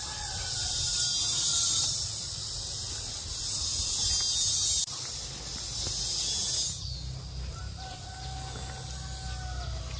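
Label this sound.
insects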